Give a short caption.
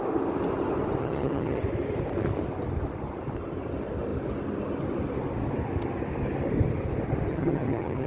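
Wind buffeting a phone microphone outdoors.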